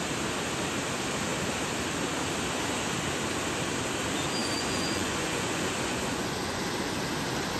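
River in flood, muddy water rushing fast below a bridge: a steady, even rushing noise.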